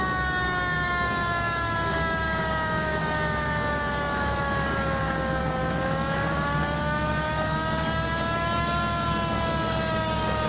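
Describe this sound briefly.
Fire truck sirens wailing, several at once, their pitch slowly rising and falling and crossing one another, over the steady low running of truck engines.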